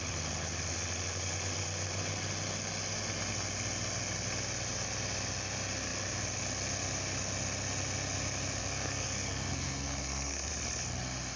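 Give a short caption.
Diesel engines of farm tractors and a semi-truck running together under load as they pull the truck out of deep beet pulp.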